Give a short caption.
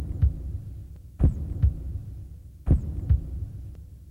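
Slow, steady heartbeat-like thudding in a soundtrack.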